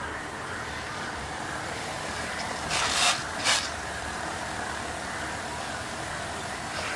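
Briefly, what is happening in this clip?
Steady hiss of a gas stove burner and near-boiling water under a steel pot.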